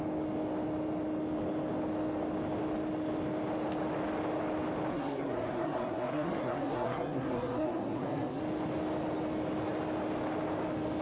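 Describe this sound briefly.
Electric motor and propeller of a homemade radio-controlled airplane running at a steady, unchanging pitch in flight, with a rush of air beneath it.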